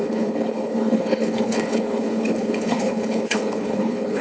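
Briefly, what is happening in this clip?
A steady low hum throughout.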